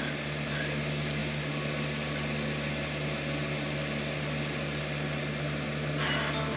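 A steady, low machine hum with a constant drone, unchanged throughout.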